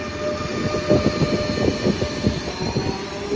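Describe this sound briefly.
Renfe class 447 electric multiple unit passing, its wheels knocking irregularly on the track under a faint electric whine that slowly falls in pitch.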